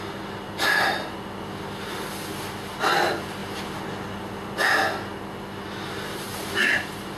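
A man breathing hard, with a sharp, forceful breath about every two seconds, four in all. He is catching his breath between reps of one-legged pistol squats.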